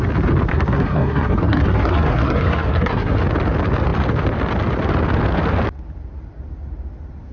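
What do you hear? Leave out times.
Wind rushing over a phone microphone.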